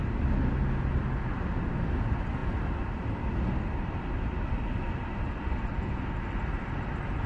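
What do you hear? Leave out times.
Steady low road and engine rumble of a car driving in slow highway traffic, heard from inside the cabin.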